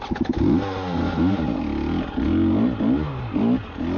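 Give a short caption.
KTM 300XC two-stroke dirt bike engine revving up and down over and over as the throttle is worked.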